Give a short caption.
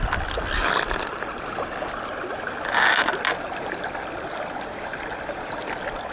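Shallow river running steadily over stones.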